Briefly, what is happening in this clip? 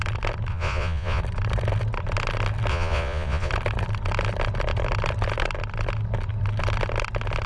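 Steady, loud rumble of riding a cyclocross bike over rough off-road ground, with wind on the microphone and a dense, irregular rattle and crackle from the bike and tyres.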